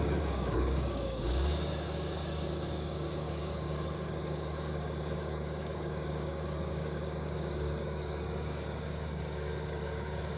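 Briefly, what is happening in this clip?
Diesel engine of a John Deere logging machine running steadily.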